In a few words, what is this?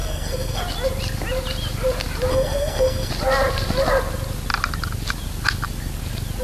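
dog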